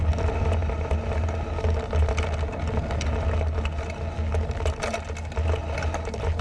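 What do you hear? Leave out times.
Mountain bike clattering and rattling as it rides fast over a rough dirt forest trail, with wind rumbling on the bike-mounted action camera's microphone and a steady hum underneath.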